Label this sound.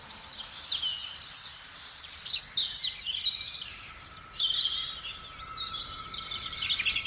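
bird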